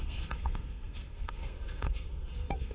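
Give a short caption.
Hand rubbing and brushing dust off a stationary ceiling fan's metal blade.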